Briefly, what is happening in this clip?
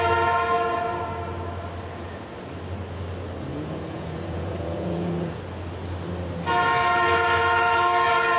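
Freight cars rolling past close by.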